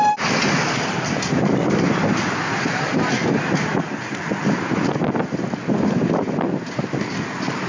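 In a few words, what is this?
warning siren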